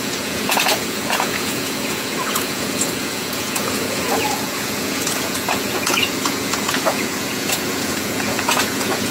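Quail pecking at mashed food in a pipe feeder: scattered sharp clicks a second or two apart over a steady low hum.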